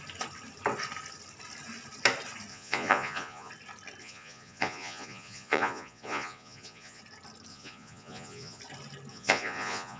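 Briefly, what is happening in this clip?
Slotted spatula stirring a thick jackfruit curry in a pan.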